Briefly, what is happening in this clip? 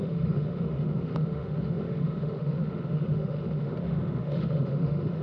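Steady muffled rumble and low hum of a road bike climbing slowly on wet asphalt, as picked up by a camera mounted on the bike, with a few faint ticks.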